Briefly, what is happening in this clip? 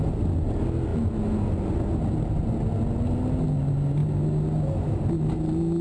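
Ruf CTR "Yellow Bird" twin-turbocharged, air-cooled flat-six driven hard on track, heard from inside the cabin. The engine note repeatedly climbs under acceleration and falls away off throttle, over a loud, steady low rumble of engine and road noise.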